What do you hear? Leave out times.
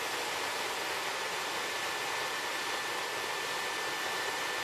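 Small model axial-flow jet engine running with a steady rushing roar as it accelerates toward self-sustaining speed.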